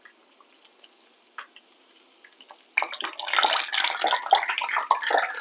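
Hot frying oil crackling and sizzling loudly from about two and a half seconds in, as a battered potato is lifted out of the pan on a slotted spoon; before that, only faint scattered ticks.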